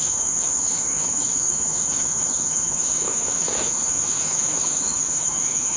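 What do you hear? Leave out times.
Steady high-pitched drone of an insect chorus.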